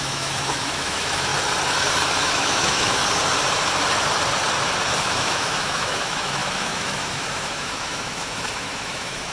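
Model train running past on the layout: the steady rolling rumble of its wheels on the track, swelling as the passenger cars go by and then slowly fading.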